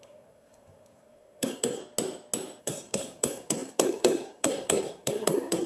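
Small gunsmithing hammer tapping a steel pin punch, driving pins into a Smith & Wesson M&P pistol frame. About fifteen quick metallic taps, roughly three a second, start about one and a half seconds in.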